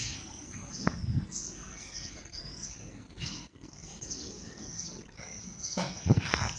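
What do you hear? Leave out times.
Small birds chirping in short repeated phrases, with low rustles and thumps.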